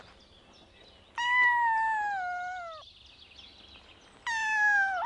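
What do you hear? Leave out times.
Kittens meowing.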